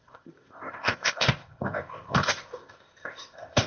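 Packing tape being peeled off a cardboard shipping box in several short rips, with the cardboard rustling under the hands.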